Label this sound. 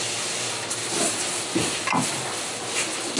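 running water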